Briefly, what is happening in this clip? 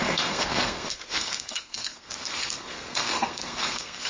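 A red plush dog toy being shaken and tugged in a dog's play, with rustling and light clicks of paws on a tile floor.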